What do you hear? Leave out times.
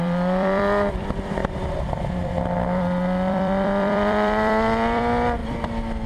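Suzuki GSX-R600 inline-four engine through a short aftermarket exhaust under way, revving up and shifting up several times, its pitch climbing and dropping sharply at each shift.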